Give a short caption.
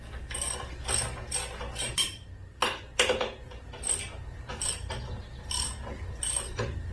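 Hand socket ratchet with a deep-well socket clicking as nuts are tightened on hitch mounting bolts, in irregular runs of clicks.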